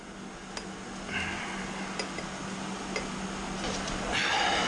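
Light clicks and clinks of stainless-steel exhaust parts as the collector is wiggled onto the exhaust tubes, with a louder scraping rustle a little after four seconds in. A steady low hum lies under it.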